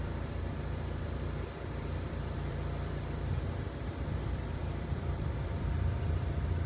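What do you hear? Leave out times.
A small engine running steadily at a constant speed, giving an even low hum.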